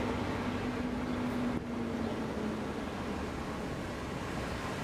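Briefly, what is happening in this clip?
Steady road traffic noise at an intersection, with cars passing and idling close by and a low steady engine hum.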